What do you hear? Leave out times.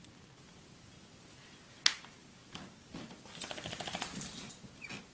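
Metal clip of a dog's collar clicking as it is fastened.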